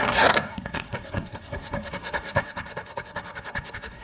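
Felt-tip marker scratching on paper as it colours in letters through a cardboard stencil, in quick back-and-forth strokes, loudest in the first half-second.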